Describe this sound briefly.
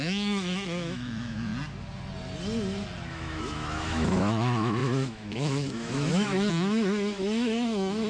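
Youth dirt bike engines revving as several bikes pass one after another through a dirt corner, the engine pitch rising and falling again and again as the riders work the throttle.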